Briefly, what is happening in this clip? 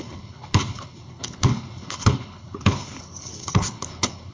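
Basketball being dribbled on pavement: about eight sharp bounces, unevenly spaced.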